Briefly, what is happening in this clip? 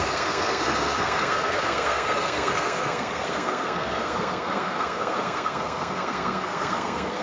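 Steady rushing of river water running between granite boulders, with a faint steady high tone above it.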